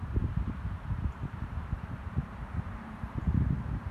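Wind buffeting the microphone in uneven gusts, a low blustery noise that swells strongest near the end.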